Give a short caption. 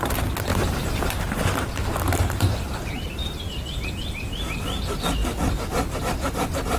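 Fiskars retractable hand saw with a 160 mm blade cutting through a branch about 5 cm thick: quick back-and-forth strokes of the teeth rasping through the wood.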